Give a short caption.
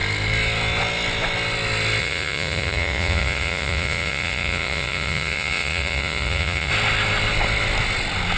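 Small scooter engine running steadily on the move, a low hum underneath with wind noise on the microphone.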